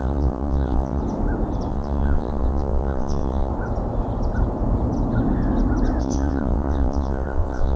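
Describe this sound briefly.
Outdoor ambience: scattered short bird calls over a steady low background noise.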